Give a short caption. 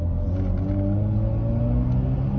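Mazda 12A bridgeport rotary engine heard at its twin exhaust tips, idling with a choppy, rapidly pulsing note.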